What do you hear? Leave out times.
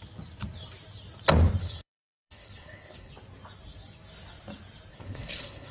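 Chickens clucking in the background.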